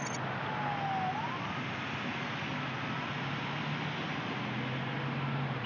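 Roadside traffic noise with a steady low engine hum, and a siren wail that drops in pitch and then rises again about a second in.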